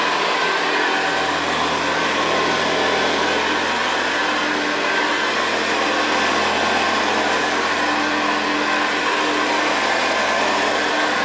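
1959 Hoover Senior 638 upright vacuum cleaner running steadily as it is pushed over carpet, its motor humming and its beater bar working the pile.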